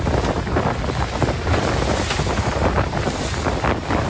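Wind buffeting the microphone over the rush of water and wake from a fast-moving boat, with the outboard motor running underneath; a loud, ragged, gusting noise throughout.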